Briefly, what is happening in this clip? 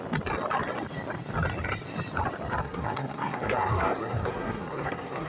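Ride noise of a vehicle moving along a road: steady road and wind noise with frequent irregular rattles and knocks.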